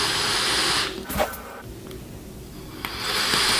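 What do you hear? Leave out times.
Two long draws on a LayerCake 24 mm dual-coil rebuildable dripping atomizer.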